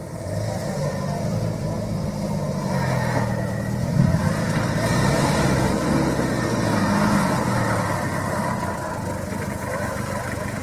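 Toyota Land Cruiser's engine running under load as the 4x4 climbs a grassy off-road slope, getting louder about four seconds in and easing a little near the end.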